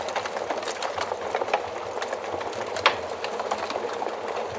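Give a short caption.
Wood fire crackling in an open fireplace: a steady hiss of burning logs with irregular sharp pops and snaps, a few noticeably louder than the rest.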